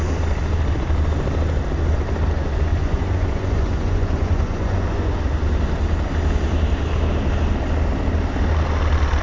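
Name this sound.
helicopter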